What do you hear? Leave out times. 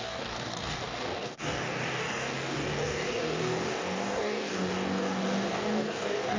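Ford F-series pickup's V8 diesel doing a burnout.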